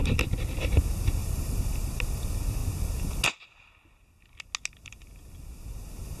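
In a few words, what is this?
pistol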